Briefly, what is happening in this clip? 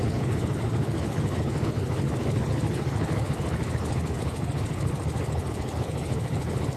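Helicopter engine and rotor noise heard inside the cabin in flight: a loud, steady, mostly low-pitched rumble.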